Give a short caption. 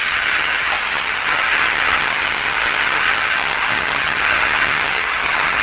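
Walnuts tumbling and rattling in the rotating perforated steel drum of a walnut sizing machine and dropping through its holes onto perforated metal trays: a steady, dense clatter of many small hard knocks.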